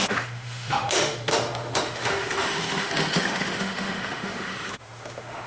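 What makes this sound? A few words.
pouring liquid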